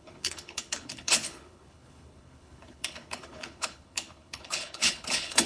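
Small metal clicks and clinks of bolts, flat washers and lock washers being fitted by hand behind the generator's thin sheet-metal panel to mount a propane regulator. A few scattered clicks, a short pause, then a quicker run of clicks over the last three seconds.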